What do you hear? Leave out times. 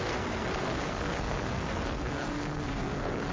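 Heavy wind buffeting on the microphone over a motorbike engine running at road speed.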